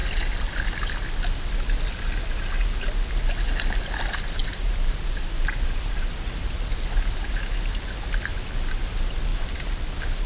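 Double-bladed kayak paddle dipping into river water stroke after stroke: faint splashes and drips off the blades, with small scattered ticks, over a low steady rumble.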